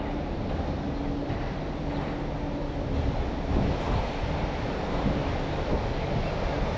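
City street ambience: a steady wash of traffic noise and wind buffeting the camera microphone, with a steady low hum underneath.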